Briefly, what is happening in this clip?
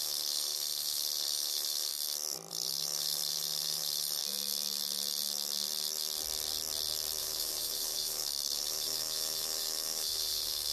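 Pneumatic hand-engraving graver buzzing steadily as it cuts into stainless steel, its pitch stepping up and down as the speed changes.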